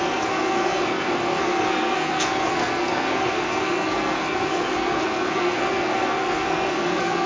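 Steady hum of an idle Haas CNC lathe with its spindle stopped, holding a constant tone, with a few faint clicks about two and four seconds in.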